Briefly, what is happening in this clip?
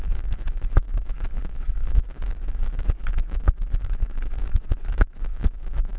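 Mountain bike rolling fast downhill over loose gravel: steady wind rumble on the helmet-mounted microphone, with frequent irregular clatter and knocks from the tyres on stones and the bike rattling.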